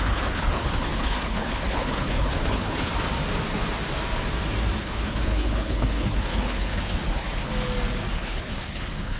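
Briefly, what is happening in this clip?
Road traffic.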